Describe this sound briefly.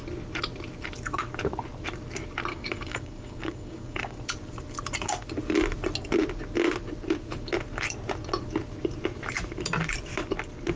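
Chewing and crunching of the thick chocolate shell of a double sea salt caramel Magnum ice cream.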